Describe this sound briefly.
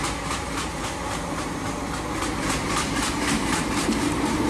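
Indian Railways ALCo diesel locomotive hauling passenger coaches approaches and passes close, its engine and rhythmic wheel clatter growing louder.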